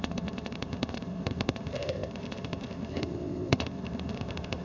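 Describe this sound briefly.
Road and engine noise inside a car cruising at highway speed: a steady drone with a fine rattle running through it.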